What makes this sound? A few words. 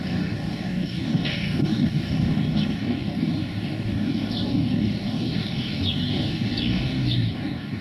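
diesel train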